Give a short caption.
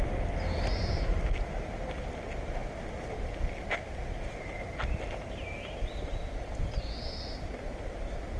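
Outdoor ambience.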